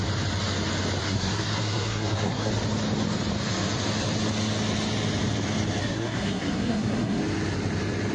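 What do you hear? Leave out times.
Engines of heavy harvesting machinery (tractor, mower and forage harvester) running steadily.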